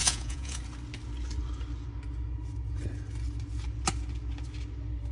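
Topps Series 1 baseball cards being slid and shuffled through the hands: soft scattered clicks and rustles, with a sharper click about four seconds in, over a low steady hum.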